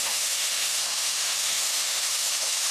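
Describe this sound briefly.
Julienned kelp, sliced green chillies and minced garlic sizzling in hot cooking oil in a nonstick wok as they are stir-fried with a wooden spoon: a steady hiss of frying.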